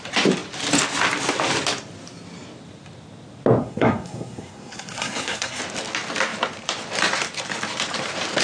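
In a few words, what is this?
wrapping paper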